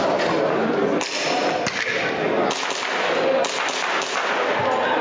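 Airsoft pistol firing a string of sharp shots, many of them in quick pairs, over the steady murmur of a busy hall.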